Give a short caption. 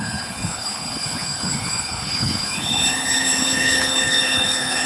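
Electric brushless motor and propeller of a Durafly Tundra RC bush plane in flight, a steady whine of several tones.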